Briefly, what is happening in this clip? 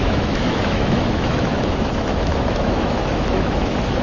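Heavy rain pattering steadily on window glass, heard from inside a room, over a constant low rumble of wind.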